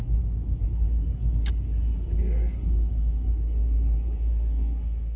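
Car driving, heard from inside the cabin: a steady low road and engine rumble, with a single sharp click about a second in.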